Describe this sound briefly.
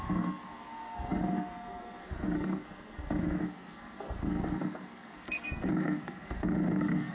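EMG loudspeaker sound of myokymic discharges.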